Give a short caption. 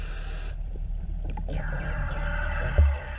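Scuba diver breathing through a regulator underwater: a hiss on each inhale alternating with rumbling exhaust bubbles on each exhale, about two and a half breaths.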